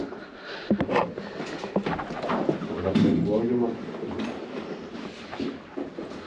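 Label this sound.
door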